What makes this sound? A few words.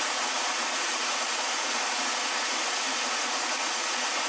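hand tools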